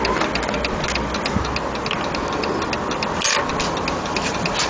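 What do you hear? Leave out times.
Antique French slate and marble mantel clock ticking with quick, even beats as its pendulum movement runs.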